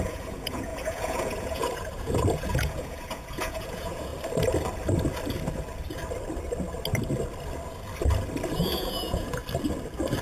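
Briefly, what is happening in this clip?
Water sloshing and gurgling, muffled as heard by a camera in a waterproof housing just under the surface.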